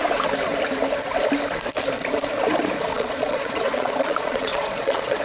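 Shallow river water trickling steadily over rocks, with a few faint clicks from chewing close by.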